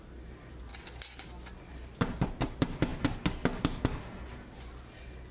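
A soap mold filled with freshly poured, swirled soap batter knocked down repeatedly on a glass cooktop, the usual way to settle the batter and knock out air bubbles. A few light clicks come about half a second in, then a quick run of about a dozen sharp knocks over two seconds.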